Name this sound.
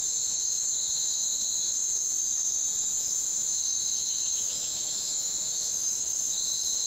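insects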